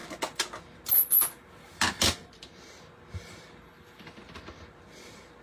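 Sharp plastic clicks and taps from handling a clear stamp on an acrylic block and a plastic ink pad case. A few small clicks come first, then two loud pairs, one a little over half a second in and one about one and a half seconds in, followed by faint rustling.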